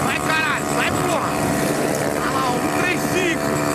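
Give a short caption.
Yamaha Factor 150's single-cylinder engine running steadily at high revs near top speed, about 133 km/h, with wind rushing over the microphone.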